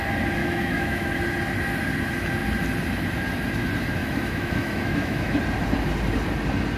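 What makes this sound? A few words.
freight train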